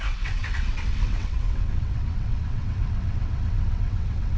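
Toyota 3F-E inline-six engine starting up and settling into a steady idle. There is extra clatter in the first second or so after it catches.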